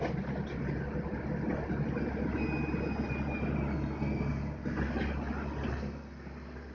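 Komatsu mini excavator's diesel engine running under load as it swings and works its hydraulics, with a brief high squeal around the middle and a knock about five seconds in; the engine goes quieter about six seconds in.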